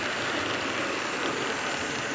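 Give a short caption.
Model diesel train running past on the layout track: a steady rumble and whirr of its wheels and motor.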